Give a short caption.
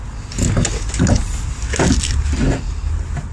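Irregular clicks, knocks and rustling of hands working in an engine bay, seating an electric auxiliary water pump in its holder among coolant hoses and wiring.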